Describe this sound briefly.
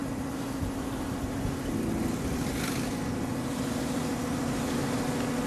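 A steady low engine-like hum runs throughout.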